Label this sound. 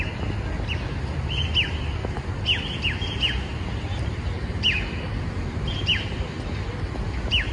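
bird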